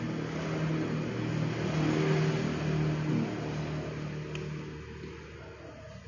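A motor vehicle passing by: engine and road noise swell to a peak about two seconds in, then fade away.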